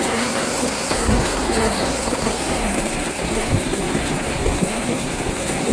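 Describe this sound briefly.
A steady rushing hiss of outdoor background noise, with a few soft low thumps of footsteps on a dirt trail.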